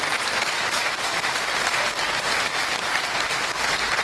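A crowd applauding: many hands clapping at a steady level.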